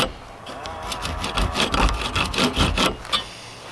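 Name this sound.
handsaw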